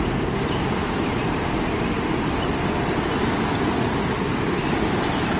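Steady rushing of the fast river current and wind on the microphone, heaviest in the low end, with no distinct events.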